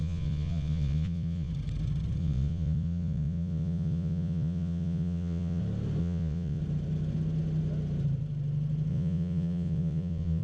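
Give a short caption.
Rewaco trike's engine running at low revs with small changes of throttle while it is manoeuvred at walking pace.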